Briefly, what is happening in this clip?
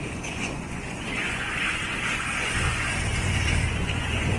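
Resort shuttle road train driving along: the tractor unit's engine drones low, and the open passenger carriages rattle.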